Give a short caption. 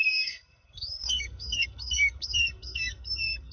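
Hawk-eagle calling.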